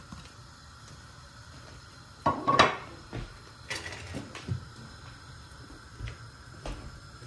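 Cooking pot and metal utensil clattering: a loud rattling clatter about two seconds in, then a sharp clink about a second later and a few lighter clinks.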